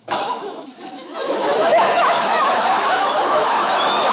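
A sudden loud noise about a third of a second in, then a studio audience laughing, swelling to a loud, sustained roar of laughter.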